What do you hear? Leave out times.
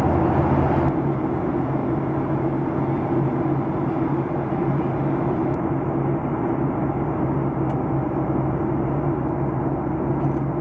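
Steady cabin noise inside a Boeing 737-800 in flight: the rush of airflow and the hum of its CFM56-7B engines.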